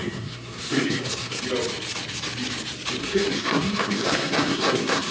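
A white foam sponge scrubbing back and forth across a wet gas stovetop around a burner, a steady scratchy rubbing.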